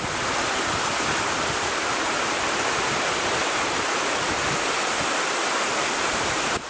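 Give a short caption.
Steady rush of falling water from a twin waterfall, two streams pouring down a rock face into one plunge pool.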